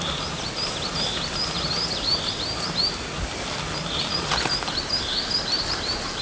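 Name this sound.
songbird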